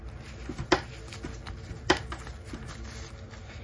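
Hands handling a plastic fashion doll and its small boots: three sharp plastic clicks, about a second or more apart, over soft handling and rustling.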